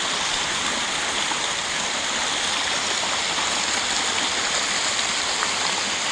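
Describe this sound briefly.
Rushing water of a rocky creek running in rapids and small falls, a steady even rush that grows a little louder in the latter part.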